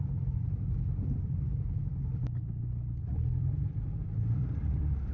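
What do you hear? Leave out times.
Peugeot 106 engine and tyre noise heard inside the cabin while driving over rough dirt, a loud steady low drone.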